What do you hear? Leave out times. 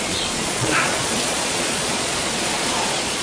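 Birds chirping over a steady outdoor background hiss.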